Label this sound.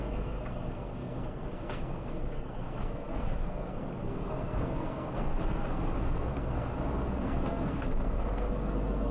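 bus engine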